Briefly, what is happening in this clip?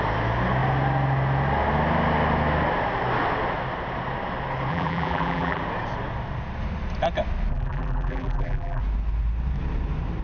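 Vehicle engines running at a checkpoint lane, a truck among them.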